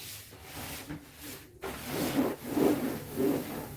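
A cloth rubbed back and forth over the side of a perforated plastic laundry basket, wiping it clean: a run of rubbing strokes, strongest in the second half.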